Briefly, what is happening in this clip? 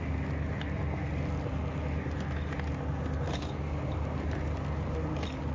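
A vehicle engine idling steadily as a low, unchanging drone, with a few scattered clicks and knocks over it.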